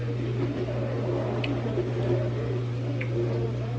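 Steady low hum of a running kitchen appliance or small motor, with two faint clicks about one and a half and three seconds in.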